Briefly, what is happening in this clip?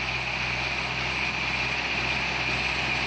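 Fendt 310 LSA tractor's diesel engine working under load while ploughing.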